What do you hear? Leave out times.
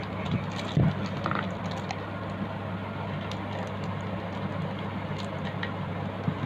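A plastic spoon scraping and tapping as thick, wet bait paste is pressed into a plastic bag lined inside a jar. There are scattered sharp taps.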